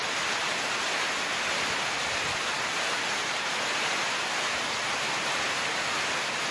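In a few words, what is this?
rain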